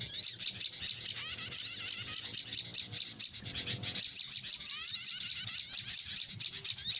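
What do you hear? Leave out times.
Dense, unbroken chattering and chirping of many small songbirds, a mixed bird-lure call track of noisy sooty-headed bulbuls combined with sunbird and prinia calls. A low steady hum runs underneath.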